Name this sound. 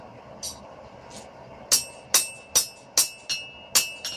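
hammer on anvil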